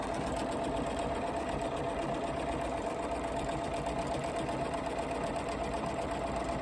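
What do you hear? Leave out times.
Bernina 990 sewing machine stitching a jumbo decorative floral stitch: motor and needle running steadily with a fast even rhythm while the feed moves the fabric side to side as well as forward and back.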